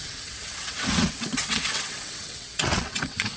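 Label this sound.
rustling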